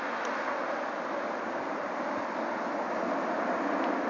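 Jet engines of a twin-engine airliner rolling out on the runway just after landing: a steady rushing roar that swells slightly about three and a half seconds in.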